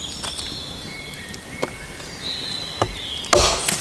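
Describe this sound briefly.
Small hatchet and knife chopping thin sticks against a log.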